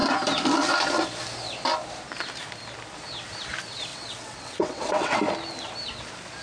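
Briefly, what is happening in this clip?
Chickens clucking, with a steady run of short, high, falling peeps.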